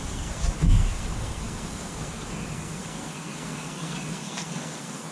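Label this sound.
foam panel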